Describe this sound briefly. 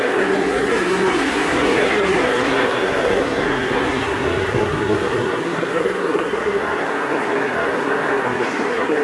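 E57 electromechanical air-raid siren winding down.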